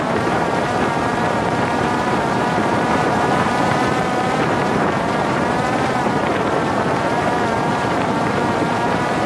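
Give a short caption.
A Parrot Disco fixed-wing drone's electric motor and rear pusher propeller whine steadily, the pitch rising and falling a little with throttle changes, over a rush of wind.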